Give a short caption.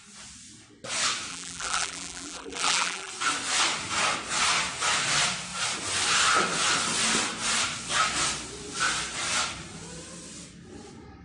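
Wooden hand float rubbing over a freshly laid cement plaster floor in quick back-and-forth strokes, with a few short pauses. The float is smoothing the floor ready for porcelain tile.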